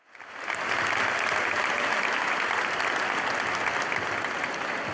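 Audience applauding: a dense, steady patter of many hands clapping that rises in quickly just after the start.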